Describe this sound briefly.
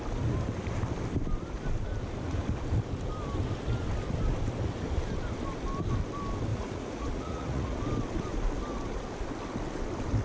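Steady rush of a shallow, rocky river riffle, with wind buffeting the microphone.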